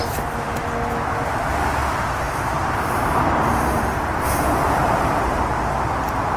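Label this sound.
footsteps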